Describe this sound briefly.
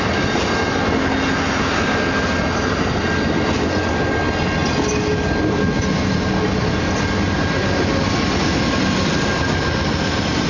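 Amtrak passenger cars rolling past close by.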